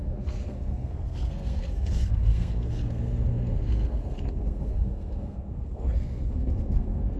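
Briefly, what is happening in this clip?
Ford Endeavour SUV driving along a rough, rutted sandy dirt track, heard from inside the cabin: a steady low rumble of engine and tyres, with scattered knocks and rattles as it bumps over the ruts.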